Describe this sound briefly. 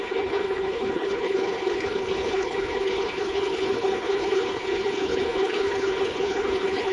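Model train running on KATO Unitrack: the locomotive's small electric motor and gearing give a steady whine of several held tones, over a light running noise from the wheels on the track.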